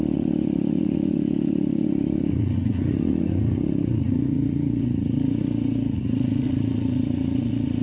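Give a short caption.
Pit bike's single-cylinder four-stroke engine running under steady, moderate throttle while being ridden over a dirt track; the engine is being run in and is ridden gently.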